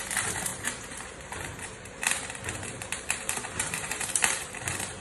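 A pan of chicken and tomato soup boiling hard on a gas hob: irregular ticking and popping of bubbles over a low steady rush.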